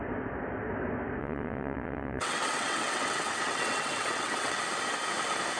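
Steady jet aircraft noise in flight. It starts as a dull, muffled rumble and changes abruptly about two seconds in to a brighter, hissing roar with a thin steady whine.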